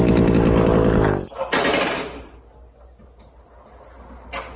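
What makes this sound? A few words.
motorcycle engine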